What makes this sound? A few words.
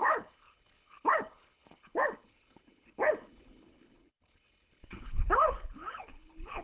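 dog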